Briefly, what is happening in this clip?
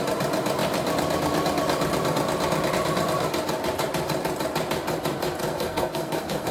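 CNY E960 portable embroidery machine stitching out a design, its needle going up and down in a rapid, even rhythm over a steady motor hum as the hoop carriage moves the fabric.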